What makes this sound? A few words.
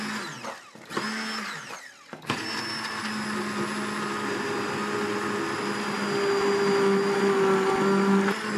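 stick blender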